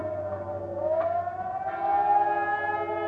clash of sounds, church bells tolling, my washing machine beeps the end of a spin, low flying propeller aircraft, and the siren test
recorded on a Zoom H5